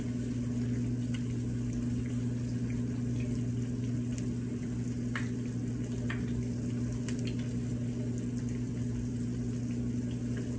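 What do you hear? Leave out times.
Conch fritter batter shallow-frying in oil in a skillet: a steady sizzle with scattered small pops and crackles, over a steady low hum.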